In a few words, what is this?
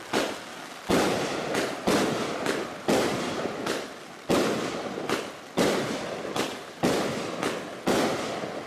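firework barrage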